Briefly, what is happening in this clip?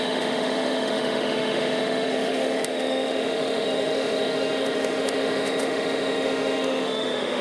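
Engine sound of a remote-controlled scale Caterpillar D9 bulldozer model running as it crawls through mud, a steady drone.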